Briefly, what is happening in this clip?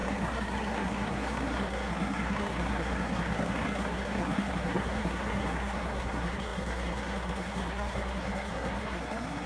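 Mitsubishi S6B5-MTK2S turbocharged straight-six marine diesel running steadily on a test stand.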